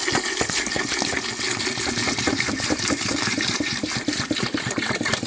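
Spring water pouring in a steady stream into a metal pot onto dry cinnamon sticks, dried elderberries and whole spices, splashing and filling.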